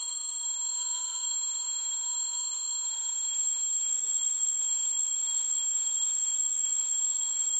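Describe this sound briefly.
Whistling kettle at the boil: the spout whistle sounds a loud, steady high-pitched tone made of several pitches together.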